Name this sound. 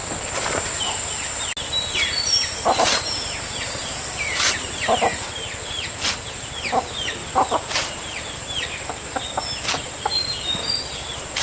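knocking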